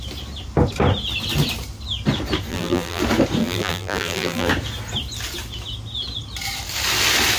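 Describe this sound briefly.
A brood of young chicks, a couple of weeks old, peeping continually in short falling chirps.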